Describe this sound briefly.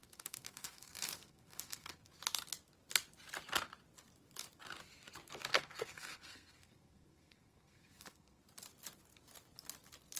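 Crumpled aluminium foil crinkling in the hands in irregular crackles, mixed with sticky vinyl scraps being picked and peeled off the backing during weeding.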